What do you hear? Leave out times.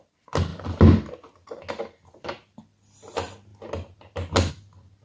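Scattered knocks and taps as a clear plastic coin capsule, a display stand and silver pieces are handled and set down on a wooden tabletop.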